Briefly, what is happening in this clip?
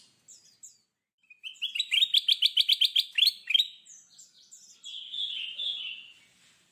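Ruby-throated bulbul (kutilang emas) singing in bursts.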